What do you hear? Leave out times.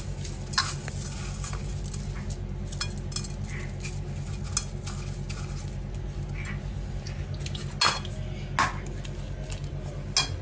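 A steel spoon clinking and scraping on ceramic plates while chicken nuggets are coated in beaten egg.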